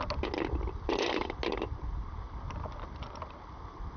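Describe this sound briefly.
Flat river stones set one by one into a large metal wok, each landing with a clack and scrape of stone on metal and on other stones. About a dozen placements, some single and some several in quick succession.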